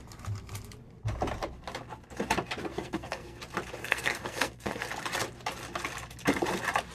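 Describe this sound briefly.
Foil-wrapped Donruss Optic trading-card packs crinkling and rustling as they are handled, pulled from their cardboard hobby box and stacked, with a few sharper knocks.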